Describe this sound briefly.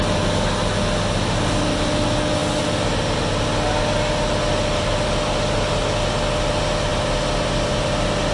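Mobile crane's diesel engine running steadily while it holds a sailboat's hull aloft in lifting slings, a constant low drone.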